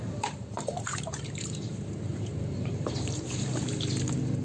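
Liquid poured from a plastic dipper onto the potting mix in a grow bag, trickling and dripping into the soil, with a few sharp knocks between about half a second and a second in.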